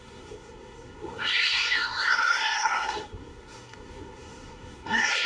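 Wet tabby cat, wrapped in a towel after a bath, meowing: one long, drawn-out meow about a second in, and another starting near the end.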